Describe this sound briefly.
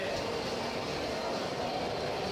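Steady background hum of a covered urban forecourt.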